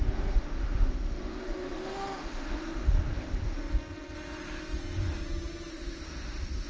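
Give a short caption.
Steady electric propeller hum of small radio-controlled aircraft flying overhead, holding an even pitch, with uneven low rumble on the microphone.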